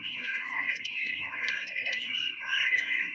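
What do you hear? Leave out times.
A crowd of peachicks (peafowl chicks) peeping nonstop, many high chirps overlapping.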